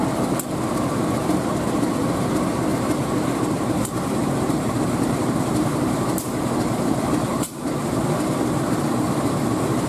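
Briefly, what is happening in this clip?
GE CC201 diesel-electric locomotive's V8 diesel engine running steadily, heard up close.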